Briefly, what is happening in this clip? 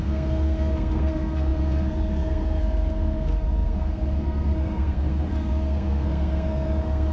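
Cat 307E2 mini excavator's diesel engine running steadily under working load, heard from inside the cab, with a constant whine over the low drone as the machine digs and swings a loaded bucket.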